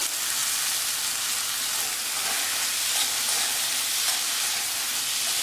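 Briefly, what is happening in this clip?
Boiled chickpeas sizzling in hot mustard oil and fried spice masala in a metal wok, stirred with a wooden spatula: a steady loud frying hiss with scattered light scrapes and clicks of the spatula.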